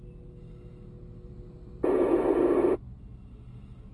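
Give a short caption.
Two-way amateur radio speaker.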